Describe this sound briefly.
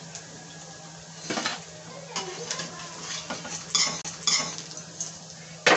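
A metal spoon scraping and clinking against a kadhai as fried corn tikkis are lifted out of the hot oil, over a faint sizzle of the oil.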